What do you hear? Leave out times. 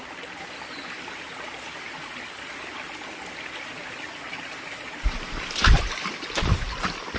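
A small, shallow stream trickling steadily over rocks and gravel.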